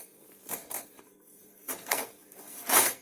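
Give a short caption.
Metal kitchen utensils, ladles and spoons, clanking and clinking in a wooden drawer as a baby climbs in and sits on them: irregular clatters.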